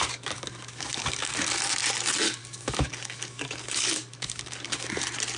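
Packaging of a sealed box of football trading cards crinkling and tearing as it is opened by hand: a string of short crackles and rustles.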